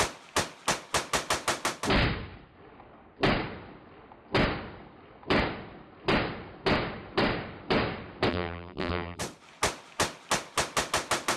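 Rifle fired in rapid strings of single shots: a fast run of about ten shots, then slower shots about one a second, speeding up again to a fast run near the end.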